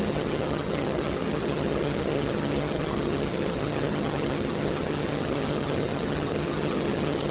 Kerkerbachtal, Hofen, Runkel, Deutschland - sewage plant, small waterfall
small waterfall of the Kerkerbach stream (ca. 3m altitude) near a waste water plant
(Sony PCM D50, Primo EM272)
Landkreis Limburg-Weilburg, Hessen, Deutschland, 7 February 2022